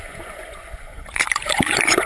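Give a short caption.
Water rushing and splashing around a moving boat, with indistinct voices, in several spliced stretches.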